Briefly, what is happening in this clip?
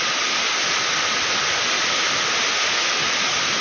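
Steady, even rushing of running water, with a faint steady high tone sitting above it.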